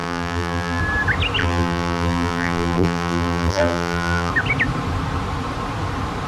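A thrown Hero Disc HDX235 plastic flying disc lands on the grass with a thud about halfway through, followed less than a second later by a second, sharper clack with a brief ring. Birds chirp briefly several times over a steady outdoor rumble.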